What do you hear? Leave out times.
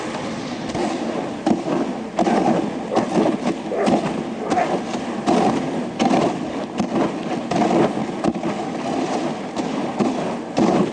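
Dog sled running over a snow trail: runners scraping and rattling, with frequent irregular knocks and clatters as the sled bumps along.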